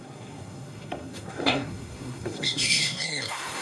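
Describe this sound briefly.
Bird calls.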